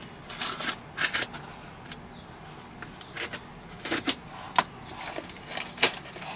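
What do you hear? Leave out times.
Box cutter slicing and scraping through a cardboard package, with scattered short crinkles and scrapes as the cardboard is handled.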